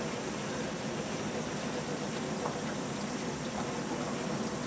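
Steady workshop background hum and hiss, with a faint click about two and a half seconds in.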